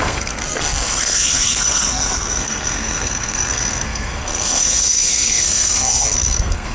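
Okuma Stratus V spinning reel being cranked to retrieve line: a high, steady whir in two stretches, broken by a short pause about three and a half seconds in.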